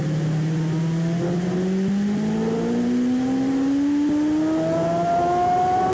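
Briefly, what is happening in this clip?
Vehicle engine running hard on a race track, its pitch climbing and falling with throttle and speed.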